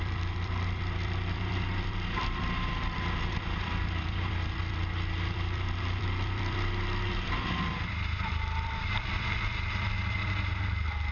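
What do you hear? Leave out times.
Motorcycle engine running steadily under way on a winding road, its note drifting up a little in places.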